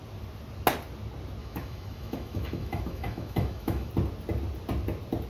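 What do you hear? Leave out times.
Hands working double-sided foam tape and hard plastic boat emblem pieces, peeling the tape's liner.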